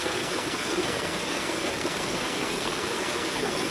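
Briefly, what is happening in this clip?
Small forest stream running over rocks and pouring through a short cascade into a pool.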